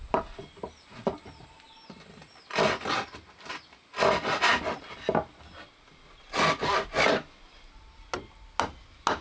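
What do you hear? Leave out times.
Handsaw cutting through a wooden plank in quick back-and-forth strokes.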